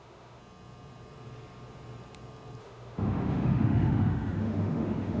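A low, faint hum, then about three seconds in a loud, steady rush of water starts suddenly: a large whirlpool of water swirling down through a round opening in a floor.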